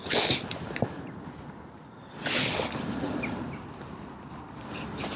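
A man's nasal breathing: a short, sharp sniff or snort about half a second in, then a longer hissing breath about two and a half seconds in.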